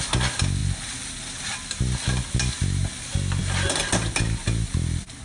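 A spatula stirs and scrapes minced chicken and dried red chilies sizzling in a frying pan, in three brisk bursts of scraping over a steady sizzle.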